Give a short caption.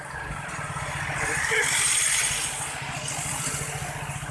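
Motorcycle and road traffic noise heard from a moving vehicle, a steady low rumble throughout.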